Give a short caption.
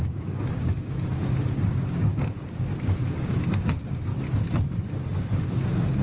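Speedboat engines heard from inside the passenger cabin.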